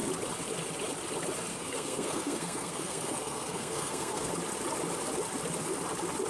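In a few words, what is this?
stream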